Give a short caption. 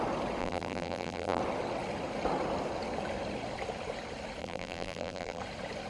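Small woodland stream running, a steady rushing and babbling of water.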